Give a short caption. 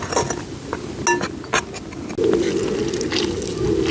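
Utensils and dishes clinking during food preparation: many sharp, irregular taps and clinks.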